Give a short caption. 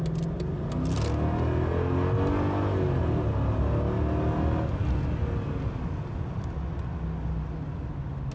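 2000 Mercedes-Benz CL500's 5.0-litre V8 heard from inside the cabin while driving.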